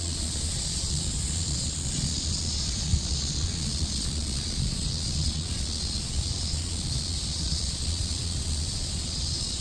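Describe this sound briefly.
Cicadas chirring in a steady high hiss, with a low rumble underneath.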